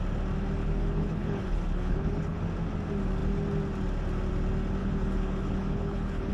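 Backhoe's diesel engine running at a steady speed, heard from inside the operator's cab.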